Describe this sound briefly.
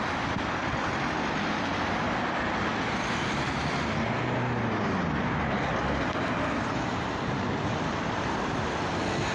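Steady road traffic around a roundabout.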